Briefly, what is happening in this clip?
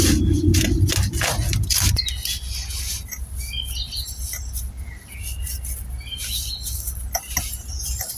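Hands squelching and scooping in a bucket of wet, dark mud-like mortar, with sticky squishes and a run of short crackling clicks.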